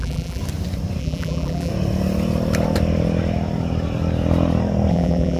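An engine running steadily and getting louder from about one and a half seconds in, over a low rumbling background, with a faint steady high-pitched drone above it.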